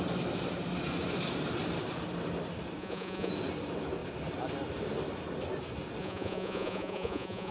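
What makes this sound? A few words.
freight train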